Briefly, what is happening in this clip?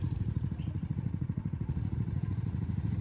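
Small go-kart engines running, a steady low pulsing drone.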